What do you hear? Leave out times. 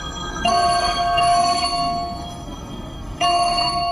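Telephone ringing in a truck cab in a double-ring pattern.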